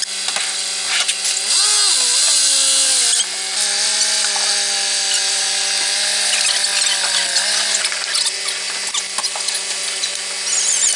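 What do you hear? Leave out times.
Sped-up recording of a 4x4's engine running while it pulls a boat trailer up a slipway, heard as a steady high-pitched whine.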